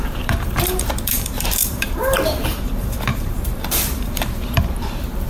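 Eating noodles: scattered sharp clicks and taps of chopsticks and a ceramic spoon in the bowl, mixed with mouth sounds of chewing, two louder taps about a second in.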